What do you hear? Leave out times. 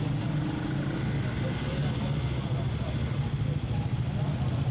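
A vehicle engine idling steadily, with people talking in the background.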